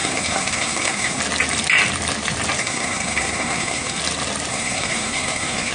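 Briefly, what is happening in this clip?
Thick masala gravy sizzling softly in a nonstick kadai.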